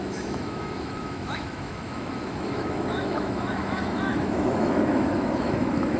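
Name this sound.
jet airliner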